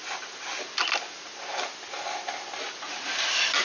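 Black Sharpie permanent marker drawing on a mixed-media canvas: faint scratchy strokes, a louder stroke about a second in, and a sharp click near the end.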